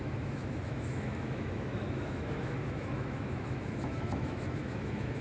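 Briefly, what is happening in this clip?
A plastic squeegee card rubbing and scraping across a phone's protective film to smooth it down, with faint quick ticks, over a steady background hum.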